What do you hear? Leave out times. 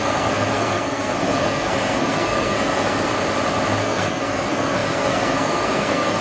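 Multi-nozzle 3D printer running while printing a part: a steady mechanical hum with a faint high whine.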